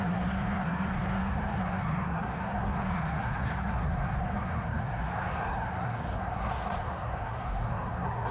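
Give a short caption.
Single-car KiHa 120 diesel railcar pulling away from a station.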